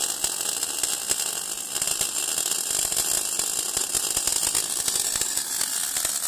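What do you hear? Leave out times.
Kemppi MIG welding arc crackling steadily as an automated torch lays a circumferential weld around a rotating tube.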